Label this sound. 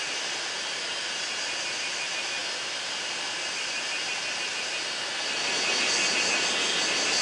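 rain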